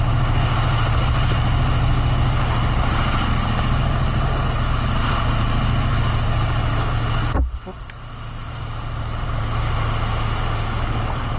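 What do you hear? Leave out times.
Steady drone of a Malibu wakesurf boat's inboard engine under way, mixed with the rush of the wake.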